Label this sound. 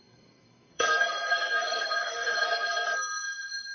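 telephone bell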